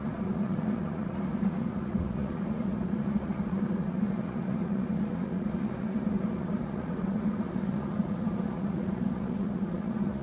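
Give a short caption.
Container freight train running over a viaduct: a steady rumble of wheels on rails.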